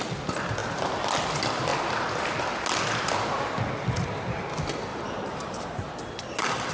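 Badminton rackets hitting a shuttlecock during a doubles rally: sharp, faint cracks one to a few seconds apart, the loudest about one, two and a half and six and a half seconds in, with lighter ticks between them over a low hall hum.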